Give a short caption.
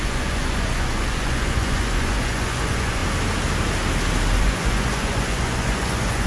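Heavy downpour: a steady hiss of rain pouring onto the ground and paving.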